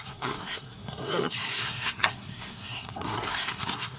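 Pages of a glossy magazine being turned and handled: a run of soft paper swishes and rustles, punctuated by a few sharp flicks as the pages fall and are smoothed flat.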